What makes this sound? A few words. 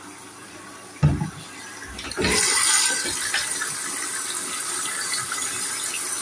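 washing machine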